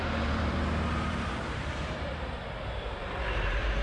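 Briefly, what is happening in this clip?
A string of tractors and a car driving past one after another at close range, each engine swelling as it comes up and falling away in pitch as it goes by. The low, heavy running of tractor engines dominates.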